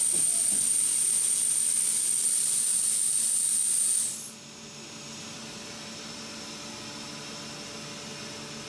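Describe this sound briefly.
Mazak INTEGREX 200-IV mill-turn lathe running with a steady machine hum.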